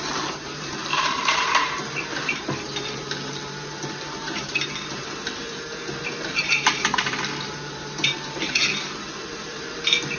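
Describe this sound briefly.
LEGO Great Ball Contraption module running: a small electric motor and gear train hum steadily while plastic balls rattle and clatter through the machine.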